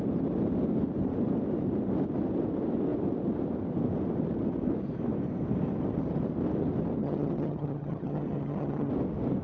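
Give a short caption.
John Deere 8700i self-propelled forage harvester running steadily under load while chopping grass, together with the John Deere 7230R tractor pulling the trailer alongside: an even, unbroken machine drone.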